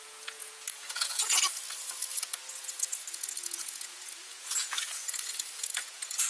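Small metallic clicks and rustles from hands fitting a cable's ring terminal onto a split charge relay's terminal stud and threading the nut on, with one sharper click about half a second in. A faint steady hum underneath.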